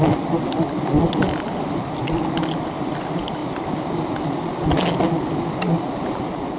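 Swarm of wild honeybees buzzing around their open comb as a dense, steady drone, with scattered sharp clicks and taps over it.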